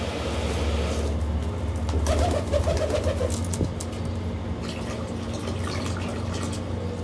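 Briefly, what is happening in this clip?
Domestic pigeons cooing again and again over a steady low hum.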